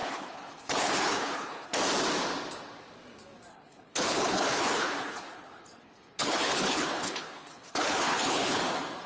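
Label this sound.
pistol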